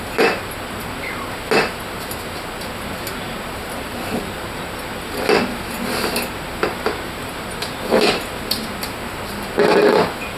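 Ceramic mug knocked and rolled about on a wooden floor by a baby porcupine: sharp single clinks and clunks every couple of seconds, then a louder rattling clatter about nine and a half seconds in.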